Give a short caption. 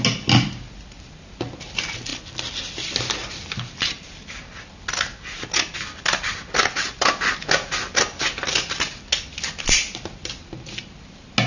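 Brown kraft-paper mailer envelope handled and torn open by hand: paper crinkling and rustling in many short scrapes.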